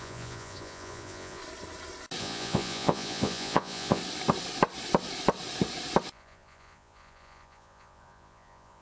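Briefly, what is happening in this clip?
Chicken and mushrooms sizzling in a wok over a wood fire, with a scatter of sharp knocks.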